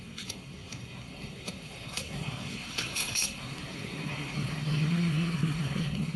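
Steel T-wrench and exhaust-pipe mounting bolts clinking as the rusted bolts are worked loose: a few light clicks, then two sharp metallic clinks about halfway through. A low hum swells near the end.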